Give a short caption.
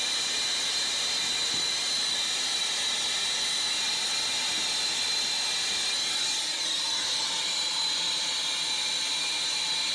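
Propane torch burning with a steady loud roar and a high whistling tone, heating a stainless pot of lye and cat-litter solution as it is cooked down into water glass.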